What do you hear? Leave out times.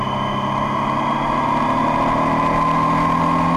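Triumph Street Triple's three-cylinder engine heard on board while riding.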